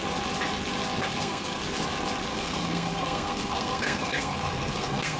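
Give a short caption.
High-voltage arcs from a microwave oven transformer sizzling and crackling inside a plasma TV panel's glass, over a steady electrical hum.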